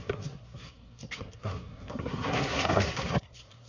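Charcoal briquettes poured into a grill's metal firebox, clattering and tumbling onto each other. A short rattle comes just after the start, then a longer, heavier pour from about one and a half seconds in that stops abruptly.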